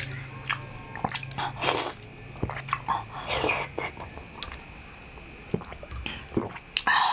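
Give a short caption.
Biting and crunching chunks of ice frozen from a sports drink, in a string of irregular sharp crunches and clicks, over a low steady hum.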